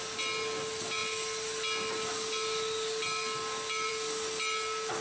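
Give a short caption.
2-8-0 steam locomotive Western Maryland 734 (ex-Lake Superior & Ishpeming No. 34) venting steam with a steady hiss. A faint steady tone comes and goes over it several times.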